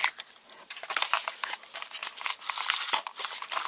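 Cardboard packaging being handled and pulled open: irregular scraping and rustling with scattered sharp clicks, and a sharp knock about three seconds in and another near the end.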